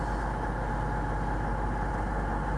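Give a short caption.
Class 97/3 (ex-Class 37) diesel locomotive's English Electric V12 engine running at low power as it creeps through the station.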